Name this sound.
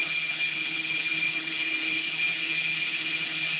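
CNC milling machine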